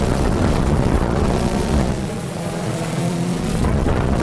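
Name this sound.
drone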